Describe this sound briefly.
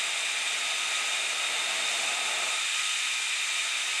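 Jet engine of an F-35A idling on the ground, its Pratt & Whitney F135 turbofan heard as a steady rushing hiss with high whining tones.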